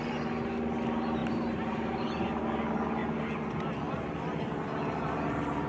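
A steady droning tone with several overtones, holding one pitch throughout, under faint voices and shouts.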